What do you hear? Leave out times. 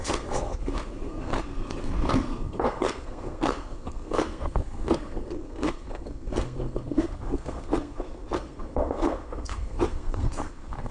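A person chewing and crunching crispy fried fish and fresh lettuce leaves, a continuous run of crunchy bites.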